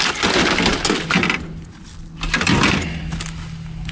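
Footsteps crunching over gravel and junkyard debris, with a sharper knock a little under three seconds in.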